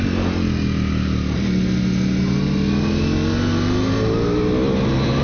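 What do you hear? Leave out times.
Ducati Panigale V4 sportbike heard from onboard while ridden hard: the V4 engine's note climbs and falls with the throttle and gear changes, over wind rush on the microphone.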